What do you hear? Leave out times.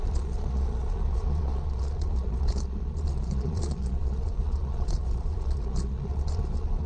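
Wind buffeting the microphone of a bicycle-mounted action camera while riding, a steady low rumble, with scattered light clicks throughout.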